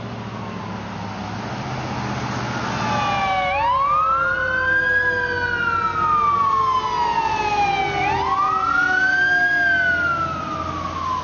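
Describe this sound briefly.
Fire truck siren wailing as the apparatus drives away.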